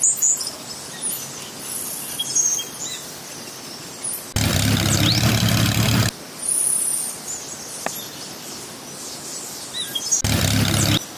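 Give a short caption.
Birds chirping in short, scattered calls over a steady outdoor background.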